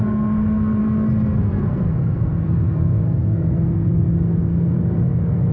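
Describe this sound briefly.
Ford Focus Mk1's 1.6-litre 16-valve four-cylinder petrol engine accelerating hard, heard from inside the cabin. The engine note climbs steadily and drops back sharply at each upshift, several times.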